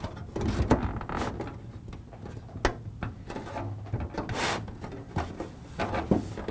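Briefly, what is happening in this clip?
Hard, brittle vintage plastic rubbing and scraping as a wall panel is worked down into the slots of a 1986 Hasbro G.I. Joe Cobra Terror Drome base, with scattered small knocks and clicks of plastic on plastic.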